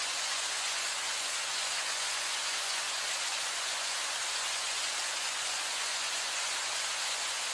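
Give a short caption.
Heavy rain falling steadily on wet rock: an even, unbroken hiss of splashing drops.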